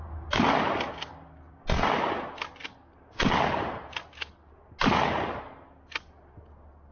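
Stevens 12 gauge pump-action shotgun firing four rounds of 00 buckshot, one shot about every second and a half. After each of the first three shots come a pair of short clacks as the pump action is cycled.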